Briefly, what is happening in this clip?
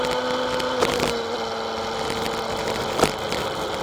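Motorbike engine running steadily while underway, with scattered sharp knocks.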